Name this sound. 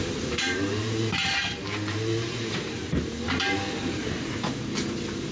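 jack stand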